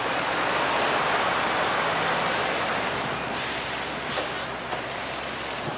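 A heavy truck on a city street: a broad rush of engine and road noise that comes in suddenly and slowly eases over a few seconds.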